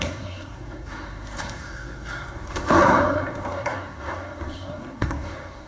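A tensioned plastic packing strap around a cardboard box snapping loose with a single sharp crack as it is cut, about three seconds in, with lighter clicks and rustles of the strap and box being handled around it.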